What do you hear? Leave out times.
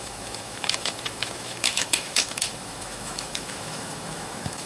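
Small sharp plastic clicks and taps as the chassis and interior tub of a 1:18 scale Lamborghini Reventón model car are handled.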